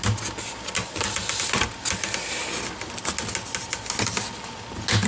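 Plastic clips of an ASUS Q400A laptop's screen bezel snapping loose as fingers pry the bezel up and out: an irregular run of sharp little clicks.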